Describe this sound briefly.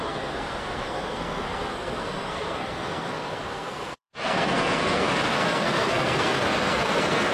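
Shallow mountain stream running over stones, a steady rush of water.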